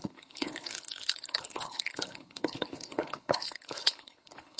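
Close-miked ASMR mouth sounds: irregular wet clicks and smacks of lips and tongue, a few a second.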